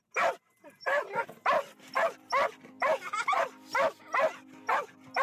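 Australian Cattle Dog barking in a fast, frantic string at the moving windshield wipers, about two or three barks a second.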